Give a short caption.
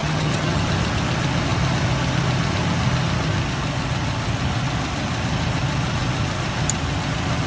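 Nissan 2.4-litre twin-cam 16-valve four-cylinder engine idling steadily; the engine is being diagnosed for a misfire.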